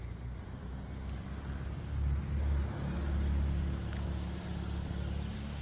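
A motor vehicle passing close by with a low engine rumble, loudest about midway, then cutting off suddenly near the end.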